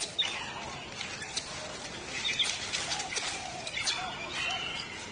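A monkey squealing in short, high squeaks, repeated every half second to a second, with rustling and scraping of dry palm fronds as it struggles against a snake coiled around its body.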